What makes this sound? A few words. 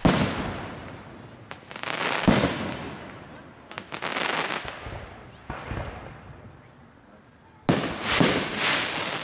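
fireworks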